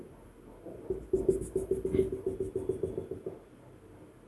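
Whiteboard marker squeaking in quick short strokes, about eight or nine a second, as a dashed curve is drawn. The strokes start about a second in and stop at about three and a half seconds.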